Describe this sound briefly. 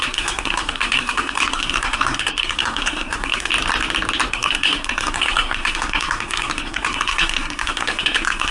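Vega mechanical keyboard with OP Black switches, an aluminium plate, ePBT keycaps and full foam, typed on fast and continuously as a dense stream of key clacks.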